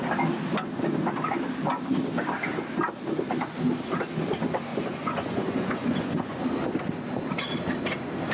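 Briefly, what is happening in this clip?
A Baldwin 2-6-6-2T Mallet steam locomotive, Skookum, pulling out with a passenger train: steady steam hiss and working noise.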